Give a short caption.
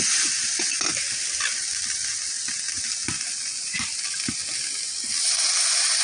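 Onion, raw mango and ground spices sizzling in oil in a wok, stirred with a metal spatula.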